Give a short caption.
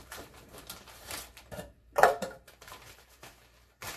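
Plastic zip-top freezer bag crinkling and rustling as it is pulled open and handled.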